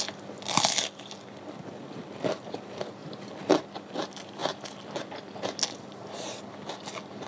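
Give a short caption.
Close-miked eating by hand: crunching bites into a raw cucumber and chewing of fried cassava rice, with many small clicks.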